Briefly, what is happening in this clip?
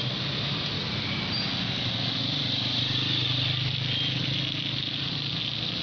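Road traffic on a wet street: a steady engine hum with tyre hiss.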